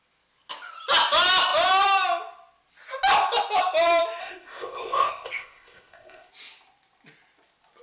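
Young men laughing hard in two loud fits, with coughing, after smelling a disgusting blended smoothie; quieter laughter follows.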